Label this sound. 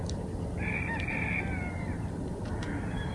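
birds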